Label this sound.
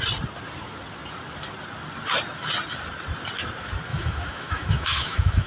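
footsteps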